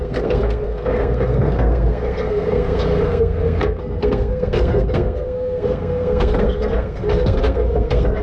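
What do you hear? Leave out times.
An old rock picker's rotating tine reel running, with rocks, dirt and roots clattering and knocking irregularly against its steel tines and basket.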